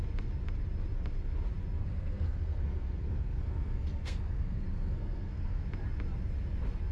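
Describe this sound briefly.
Steady low rumble of a Boeing 787 Dreamliner airliner.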